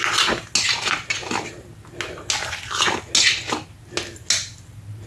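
Spoon stirring thick, wet mashed cassava and grated coconut in a glass bowl: a run of short, irregular stirring strokes, about two to three a second.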